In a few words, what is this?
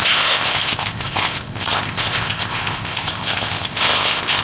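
wrapping paper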